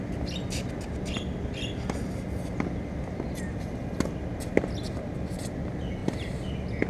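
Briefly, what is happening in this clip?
Small birds chirping over a steady low background noise.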